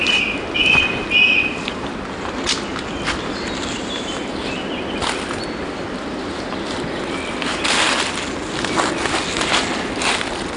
Via Maestra, Rorà TO, Italia - Rorà Soundwalk-220625
Duration: 39'45"
As the binaural recording is suggested headphones listening.
Both paths are associated with synchronized GPS track recorded in the (kmz, kml, gpx) files downloadable here: